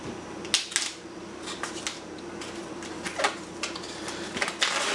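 Scissors cutting open a plastic food package: a few sharp snips and clicks, then a longer crinkling rustle of plastic near the end.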